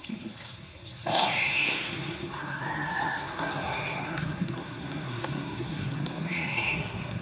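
Rural outdoor ambience around a clay pot of water steaming on an open wood fire. About a second and a half in the sound steps up, with a steady low hum and a few short animal calls over it.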